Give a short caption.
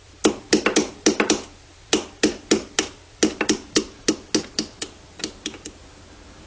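Hammer tapping a steel pin punch to drive a tapered lock pin out of the bell crank pivot boss on a 1943 Willys MB front axle.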